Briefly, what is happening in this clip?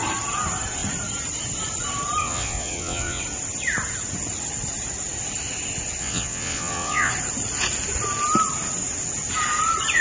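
Rural outdoor ambience: a steady high-pitched insect drone.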